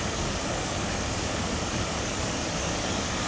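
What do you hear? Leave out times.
Waterfall and shallow river rapids: a steady, even rush of falling and running water.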